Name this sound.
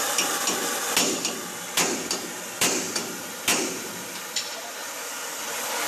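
hammer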